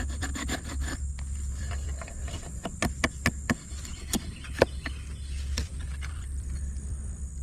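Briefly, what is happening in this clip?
Fighting-knife blade shaving splinters off a stick of fatwood (resinous pine) braced on a stump.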